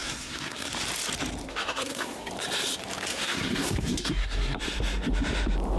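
Footsteps crunching through snow with clothing rustling and hard breathing as a person walks up close. From about three and a half seconds in, a low rumble as the clothing brushes right past the microphone.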